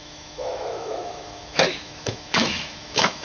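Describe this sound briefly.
Custom FableBlades elven saber and dirk cutting targets.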